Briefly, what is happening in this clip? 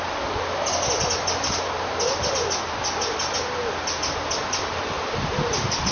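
Woodland birds calling.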